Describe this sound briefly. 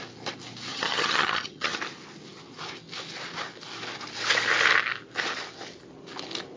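Hands kneading and squeezing a soaked bar of soap in a basin of thick lather, making wet squishing sounds that come in uneven bursts.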